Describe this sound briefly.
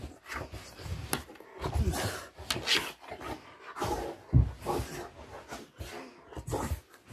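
A Rottweiler rolling and squirming on its back on a carpet, scratching its itching back: irregular bursts of its body rubbing over the carpet, mixed with the dog's own breathing.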